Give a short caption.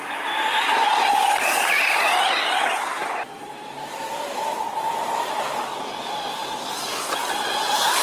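Radio-controlled car driving on a dirt track, its motor whining up and down in pitch as the throttle changes.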